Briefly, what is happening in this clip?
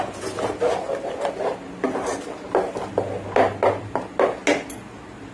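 Wooden spatula stirring thick mango halwa in a nonstick pan, scraping through the paste and knocking against the pan, while the halwa is cooked down until it thickens and comes together.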